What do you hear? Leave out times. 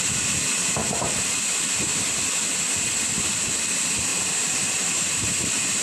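Large sawmill band saw running and ripping lengthwise through a raw log: a steady high hiss.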